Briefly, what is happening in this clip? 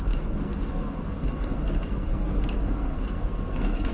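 Car driving slowly over patched, potholed asphalt, heard inside the cabin: a low rumble of engine and tyres with scattered rattles and creaks as the car jolts over the rough surface.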